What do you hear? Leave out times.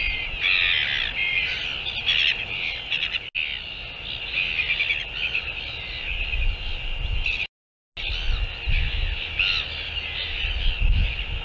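A colony of seabirds calling without pause, with harsh, caw-like calls overlapping one another. Gusts of wind rumble low on the microphone, and a faint steady high whine runs underneath.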